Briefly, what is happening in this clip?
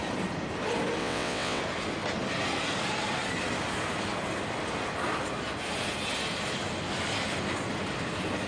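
Freight cars of a long mixed train (tank cars, hoppers and boxcars) rolling past: a steady rumble of steel wheels on rail, with repeated clicks over the rail joints and brief high wheel squeals.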